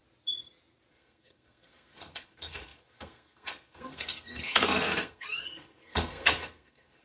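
A door being opened: a run of clicks and rattles, a short squeak about five seconds in, then two heavy thumps.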